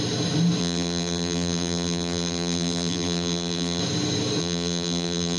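Steady hiss of a propane-oxygen glassworking torch flame running at a constant level, with a single light tick about three seconds in.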